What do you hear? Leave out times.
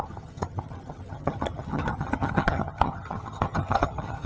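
A small cardboard box being opened and its packaging unpacked by hand: stretches of rubbing and sliding of cardboard and paper, broken by many sharp clicks and taps.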